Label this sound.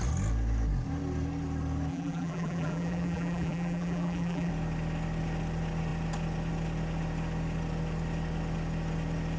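tractor engine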